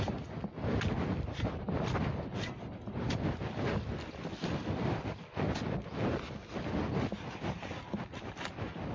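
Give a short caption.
Spade blade chopping and scraping into dry, hard-packed soil in irregular repeated strikes while a planting hole is dug, with clods breaking loose.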